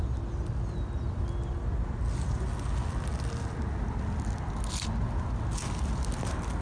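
Footsteps crunching on dry fallen leaves and grass, with two sharper crunches near the end, over a low steady rumble.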